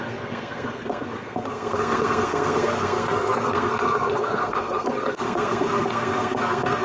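Stand mixer running, its flat beater churning stiff dough in a stainless steel bowl: a steady motor hum with irregular sharp clicks and scrapes, getting louder about one and a half seconds in.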